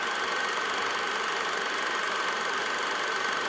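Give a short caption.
Film projector running steadily: an even mechanical whirr with a constant high whine.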